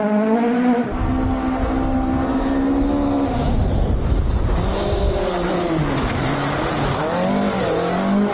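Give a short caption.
Fiat 131 Abarth rally car's twin-cam four-cylinder engine revving hard through several separate passes, its pitch repeatedly climbing and dropping as the driver works the throttle and gears. Tyres scrabble on loose gravel as it goes by.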